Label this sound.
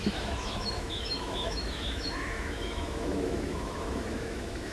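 bird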